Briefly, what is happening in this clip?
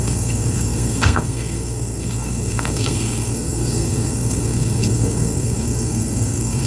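Thick glitter slime being stretched and pulled by hand: quiet handling sounds over steady background noise.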